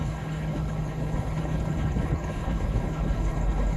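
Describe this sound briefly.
A diesel engine rumbling steadily, growing a little louder.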